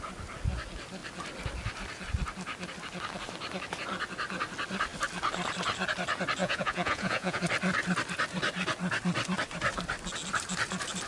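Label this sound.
dog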